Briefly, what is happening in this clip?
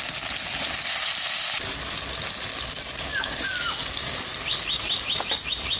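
Bitter gourd leaf and lentil-paste fritter sizzling steadily in hot oil in a wok, the sizzle starting suddenly as the fritter drops into the oil.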